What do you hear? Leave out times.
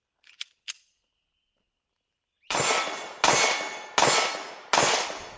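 Short clicks of 9mm cartridges being pressed into a pistol magazine with a hand loader.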